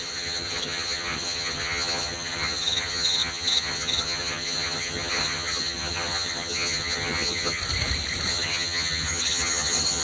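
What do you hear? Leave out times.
Night-time swamp ambience: a steady high-pitched insect drone with scattered short frog and insect chirps over it.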